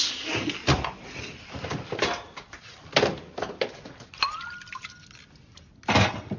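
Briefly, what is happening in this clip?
Dishes and other objects being knocked about: a string of irregular crashes and clatters with clinking.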